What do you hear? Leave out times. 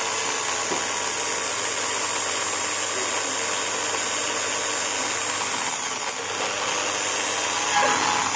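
Electric drill running steadily with a small 3–4 mm bit, boring a cable hole through a fibreglass rear roof spoiler.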